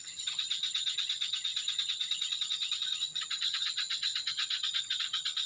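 A calling animal's rapid, even pulsing, about ten pulses a second, over a steady high hum. The pulsing drops out briefly at the start and again a little past the middle.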